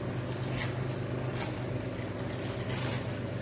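A steady low background hum with a few faint, light clicks or rustles.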